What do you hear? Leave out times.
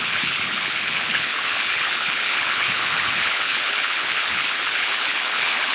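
Waterfall cascading over rock ledges into a pool: a steady rush of falling water.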